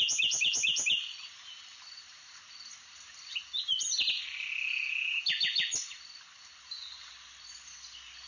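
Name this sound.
bird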